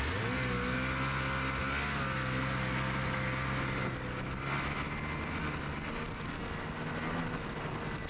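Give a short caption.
Ski-Doo Expedition Xtreme snowmobile engine running under way on a trail, its revs rising and falling with the throttle.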